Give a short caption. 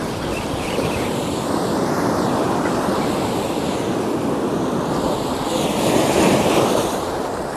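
Sea swell surging against a rocky shore, with wind.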